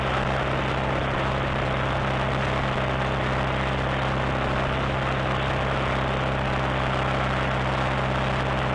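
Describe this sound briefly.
Fordson Super Major tractor's four-cylinder diesel engine running loud and steady at an even speed while the tractor is driven along.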